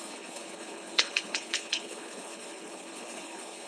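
Steady low background hum, with a quick run of about five light clicks a little over a second in.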